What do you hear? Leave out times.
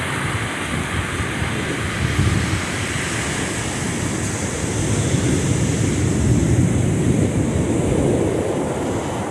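Surf breaking and washing up a sandy beach in a steady hiss that swells and eases as waves come in, with wind buffeting the microphone.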